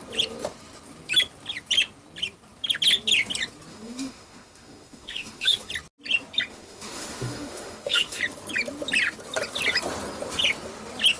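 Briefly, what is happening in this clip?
Budgerigars chattering and warbling in rapid clusters of short, high chirps and squeaks, the courtship chatter of breeding budgies.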